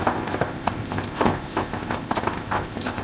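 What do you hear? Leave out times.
Steady rain falling during a thunderstorm, with many sharp ticks of drops striking nearby surfaces.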